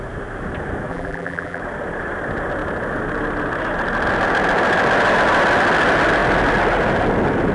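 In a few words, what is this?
wind noise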